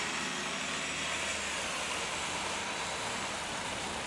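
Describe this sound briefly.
Busy street traffic, with a city bus and trucks running and pulling away on a wet road, their engine note rising.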